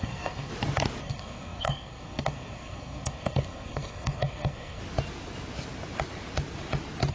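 Small irregular clicks and taps of fingers working the buttons and control dial on a Canon PowerShot G7 X Mark II compact camera while settings are changed, with a short faint beep about one and a half seconds in.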